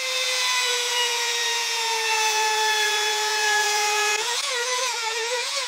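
Bosch compact palm router with a corner-rounding bit, heard faintly as a high steady whine that sinks slightly in pitch. From about four seconds in, the pitch wavers up and down as the bit cuts into the pine edges, rounding them over.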